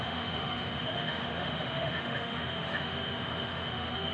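Steady hiss of food simmering in a pan on a gas stove.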